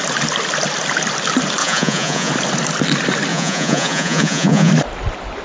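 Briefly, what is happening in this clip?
Shallow brook running over stones, a steady rushing hiss of water.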